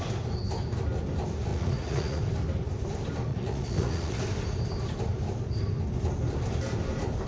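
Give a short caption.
Funicular car running along its rails: a steady rumble of wheels on track.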